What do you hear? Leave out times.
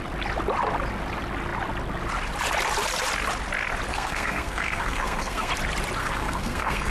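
Water splashing from diving ducks feeding.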